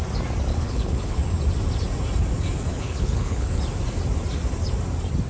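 Wind buffeting the microphone, a rough low rumble that drops away suddenly near the end, with faint short bird chirps over it.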